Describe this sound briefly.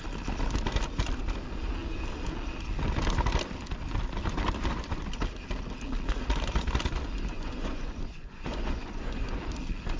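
Canyon Torque Mullet CF8 mountain bike descending a dirt trail at speed: tyres rolling over dirt and stones, with frequent clicks and rattles from the chain and bike, under heavy wind rumble on the action camera's microphone.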